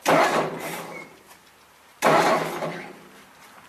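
The starter on a 1955 Ford 800 tractor's 172 cu in four-cylinder overhead-valve gas engine is bumped twice. Each bump is a short burst of cranking that starts suddenly and dies away over about a second. The engine is being inched round to bring the ignition points' rubbing block up onto a distributor cam lobe.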